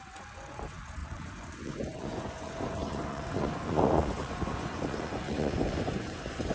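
VanMoof Electrified S e-bike's front hub motor whining under acceleration: a thin whine that rises slightly, holds steady, then fades about three and a half seconds in. Low wind rush on the microphone grows louder as the bike speeds up.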